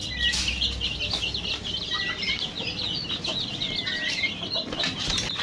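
Ducklings peeping: a dense, unbroken run of short, high peeps. A few knocks come near the end, the loudest just before it.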